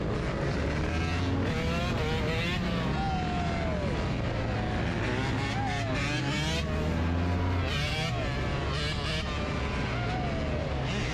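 Several motorcycle engines running and revving together, their pitch rising and falling again and again as the throttles are blipped.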